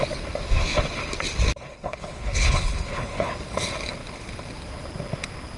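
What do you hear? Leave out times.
Footsteps crunching through dry fallen leaves and grass, with brush scraping past.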